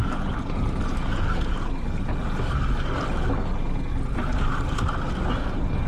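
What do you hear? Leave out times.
Wind buffeting the microphone and sea water slapping against a small boat, with a spinning reel being cranked steadily to retrieve a hooked calico bass.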